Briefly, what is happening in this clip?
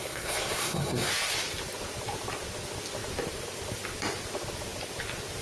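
A dog chewing a treat in its fabric bed, with faint clicks of its chewing.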